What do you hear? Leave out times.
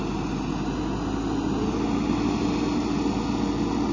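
JCB 3DX backhoe loader's diesel engine running under working load.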